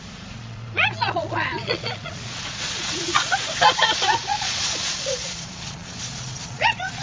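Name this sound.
dog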